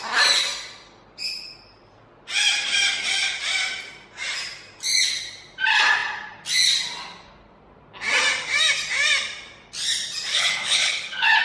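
Pet parrots squawking: a run of loud, harsh calls, some short and some held for a second or more, with brief pauses between them.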